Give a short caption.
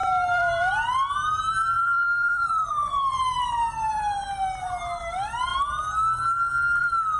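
Several emergency-vehicle sirens from passing sheriff's patrol cars, a fire truck and an ambulance wailing at once, their rising and falling tones overlapping out of step, over the low rumble of the vehicles' engines.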